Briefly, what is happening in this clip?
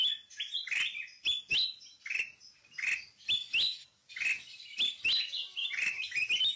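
Ruby-throated bulbuls (kutilang emas) calling loudly and busily: a dense, almost unbroken stream of short, sharp chirps and quick warbled phrases, played as a lure call for wild birds of the same kind.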